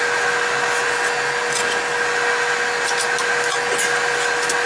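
Steady hum of shop background noise, with a few light wooden taps and clicks about three to four seconds in as a glued pine strip is set and pressed onto a plywood pallet deck.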